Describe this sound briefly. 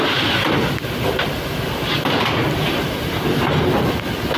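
Metal freezer trays banged on a steel table to knock out frozen fish blocks, several sharp bangs at irregular intervals over the steady din of fish-processing machinery.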